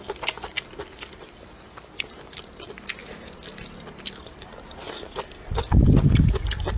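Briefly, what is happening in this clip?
Close-miked chewing and crunching of stir-fried pork and green chili peppers: wet mouth clicks and crunches throughout.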